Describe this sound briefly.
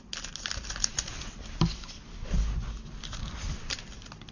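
Foil trading-card packs crinkling and crackling as gloved hands pick them up and square the stack, with a few soft thumps against the table.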